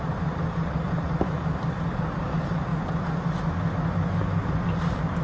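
A steady low engine hum, like a vehicle idling, with a few faint light clicks about three and a half and five seconds in.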